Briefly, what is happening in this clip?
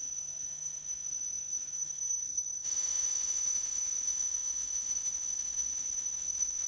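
Galvo laser machine running while it cuts and marks a wooden board.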